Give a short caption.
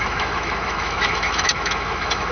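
Steady engine and road noise of a moving vehicle heard from inside the cabin.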